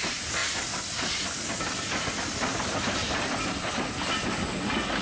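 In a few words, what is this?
steam locomotive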